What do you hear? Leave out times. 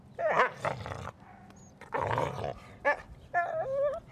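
Two dogs scuffling as an adult dog corrects a jumping puppy by nipping at its paws: about five short bursts of growling and snarling.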